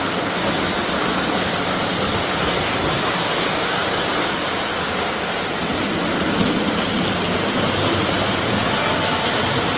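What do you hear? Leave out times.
Electric model train running steadily on its track, a continuous rolling rumble of wheels and motor.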